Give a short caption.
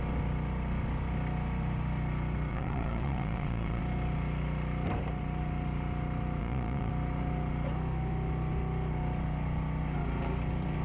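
Hydraulic log splitter running steadily under load while splitting maple rounds.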